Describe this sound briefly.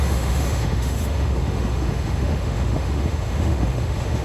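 A road vehicle driving along, heard from on board.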